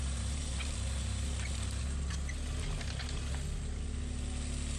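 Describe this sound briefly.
Kubota KX015-4 mini excavator's diesel engine running steadily as it digs a trench, with scattered clinks and scrapes as the bucket works through soil and stones.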